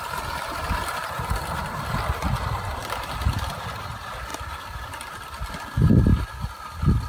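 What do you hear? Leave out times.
Live-steam model of an LNER A4 locomotive running past on garden track.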